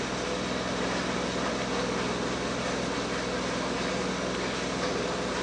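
Homemade Bedini school girl pulse motor running steadily, a continuous mechanical drone with a steady low hum.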